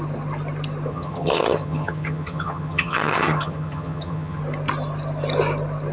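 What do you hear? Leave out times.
Eating by hand close to the microphone.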